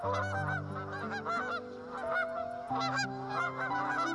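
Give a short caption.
Egyptian geese honking.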